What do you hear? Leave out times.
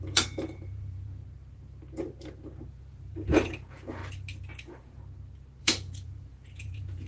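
Irregular sharp clicks of industrial push buttons being pressed and released and of an 11-pin relay switching while a latching (holding) circuit is tested, over a faint low hum.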